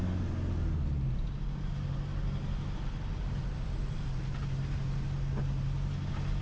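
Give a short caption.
Toyota Hilux Vigo's engine heard from inside the cabin while driving.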